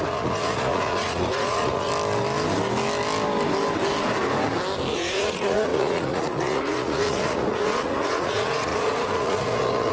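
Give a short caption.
Several pickup trucks doing burnouts at once. Their engines rev hard, in pitches that rise and fall over and over, above the constant hiss and squeal of spinning tires.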